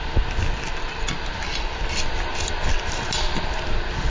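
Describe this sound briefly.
Glass bottle of triple sec being handled over a metal cocktail shaker: a run of light clicks as its cap is worked at the neck.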